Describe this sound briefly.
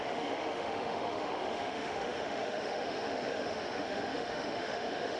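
Hand-held gas torch burning steadily, its flame played on a copper boiler to heat the joint for silver-soldering the filler bushing.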